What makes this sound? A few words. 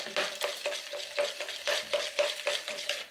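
stirring spoon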